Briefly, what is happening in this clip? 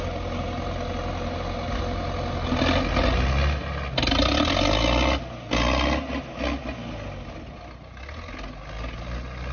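Tractor diesel engine, running with its bonnet off, revved up and down in several surges.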